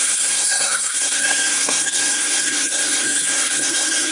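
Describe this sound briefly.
Table saw switched on and spinning up to speed, its pitch dipping briefly several times as the blade cuts strips of old recycled cypress pushed through on a crosscut sled.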